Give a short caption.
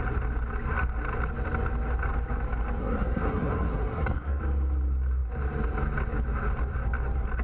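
ATV engine running steadily under way, with a heavy low rumble.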